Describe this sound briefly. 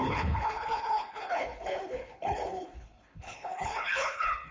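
A baby laughing in repeated short bursts.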